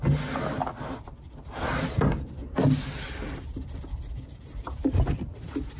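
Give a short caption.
Oil pastel sticks being handled in a wooden tray.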